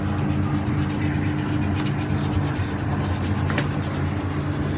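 A steady low hum with faint scratchy handling sounds and a few light clicks.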